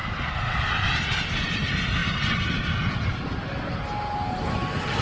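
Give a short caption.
Turbine-powered RC model jet flying past.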